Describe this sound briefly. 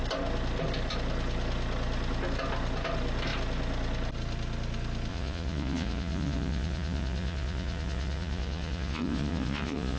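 Compact tractor engine running steadily.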